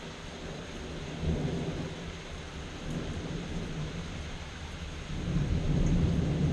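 Thunder rumbling over steady rain, the rumble swelling about a second in and again, louder, near the end.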